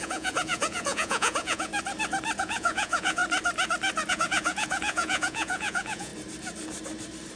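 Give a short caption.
Cotton swab scrubbed quickly back and forth inside an orange plastic mixer drum, a fast even run of rubbing strokes.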